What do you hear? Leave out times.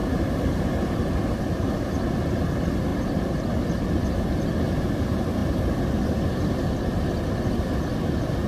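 Steady rush of flowing water.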